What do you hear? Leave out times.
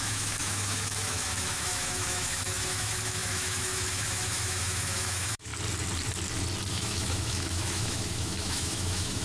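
Marinated beef with onions and oil sizzling steadily in a frying pan over medium heat, with a low steady hum underneath.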